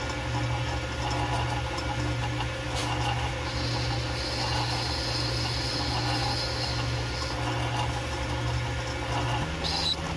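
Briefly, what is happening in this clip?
Metal lathe running steadily, its motor and gears humming with the workpiece spinning against the cutting tool.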